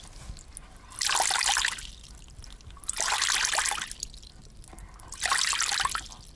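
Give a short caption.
Water sounds.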